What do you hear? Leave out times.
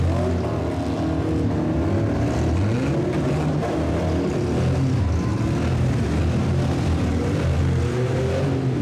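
Engines of several demolition derby trucks and vans revving up and down over one another as they drive and ram in the arena, loud throughout.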